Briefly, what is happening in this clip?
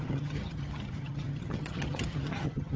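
Kale leaves being snapped and pulled off the plant by hand: many short crisp snaps, one after another, among rustling leaves.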